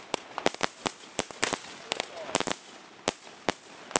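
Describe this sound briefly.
Fireworks going off: about twenty sharp bangs and cracks at irregular intervals, from aerial shell bursts and firecrackers, some loud and close, others fainter.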